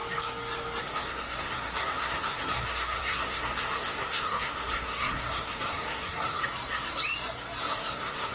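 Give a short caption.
Wire whisk stirring and scraping through thin chili gravy in a metal pot as beef stock is whisked into a flour-and-oil roux: a faint steady rubbing.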